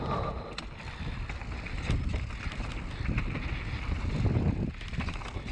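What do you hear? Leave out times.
Mountain bike descending a dirt forest singletrack: a steady rush of tyre noise and wind on the microphone, broken by short rattles and knocks as the bike goes over roots and bumps.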